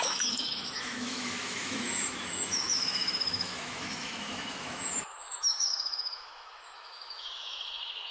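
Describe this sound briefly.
Water splashing hard and irregularly as a hooked fish thrashes in a small waterhole and is hauled out, with birds chirping.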